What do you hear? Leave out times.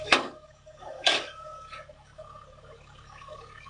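Woven rice sacks being handled and set down.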